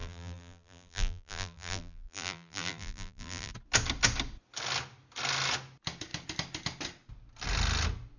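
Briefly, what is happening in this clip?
Fully mechanical 1984 Silver Reed 500 manual typewriter being typed on.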